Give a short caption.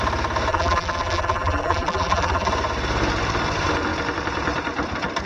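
Brand-new 10 hp single-cylinder Yanmar-clone diesel engine running on its first start.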